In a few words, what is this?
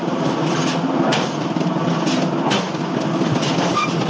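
forging machinery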